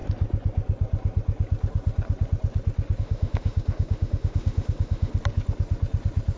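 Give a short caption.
Royal Enfield motorcycle engine idling with a slow, even thump and a few light ticks over it.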